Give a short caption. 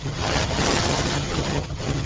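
Surf washing in over a beach of rounded stones, with wind buffeting the microphone.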